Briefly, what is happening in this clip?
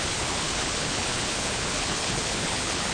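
Loud, steady static hiss, brighter toward the top and unchanging, with nothing else in it: the sound of a dead or faulty audio feed.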